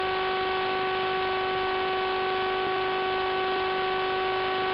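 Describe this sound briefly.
Steady electrical hum with several constant whining tones over a hiss, unchanging throughout: interference noise on the FPV video link's audio track.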